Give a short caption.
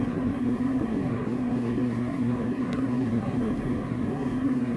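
Steady low hum with one held tone over a faint hiss, from a running appliance.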